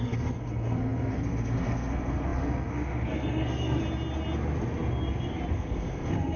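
Steady running noise inside a Volvo 8400 city bus on the move: a low diesel engine drone and road rumble, with a few steady high tones above it.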